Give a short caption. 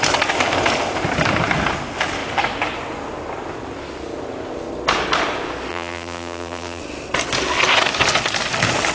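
Downhill mountain bikes rattling and clattering down a rough forest trail, in three long passes with quieter stretches between.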